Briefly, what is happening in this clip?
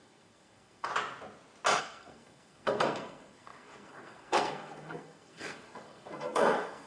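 Plastic grille shell of a Dodge Ram clacking and knocking against the truck's front end as it is pressed and seated onto its locating pins by hand.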